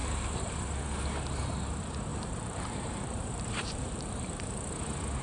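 Insects chirring steadily in a high-pitched band, with a faint click about three and a half seconds in.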